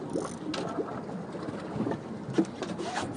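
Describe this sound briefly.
Fishing reel being cranked with a steady whirring tick, with water splashing against the boat's hull as the fish is brought to the side.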